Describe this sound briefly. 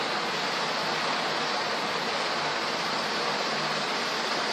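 A steady rushing noise.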